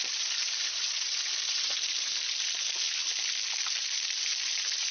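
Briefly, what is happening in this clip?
Thin waterfall streaming and dripping off a rock overhang, the water splashing steadily into a shallow pool, with scattered single drips audible.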